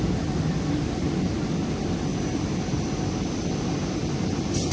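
Interior rumble of a Hong Kong Light Rail Phase 3 car as it rolls slowly into a stop alongside the platform. A sharp click comes just before the end.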